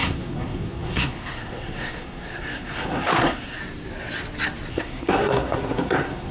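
Hand work with unfired kharmohre clay beads and dry powder: a couple of light clicks of a metal point at the clay, a scoop scraping through powder in a clay bowl a little past three seconds in, then a cluster of scrapes and taps near the end as beads are set into powder in a bowl.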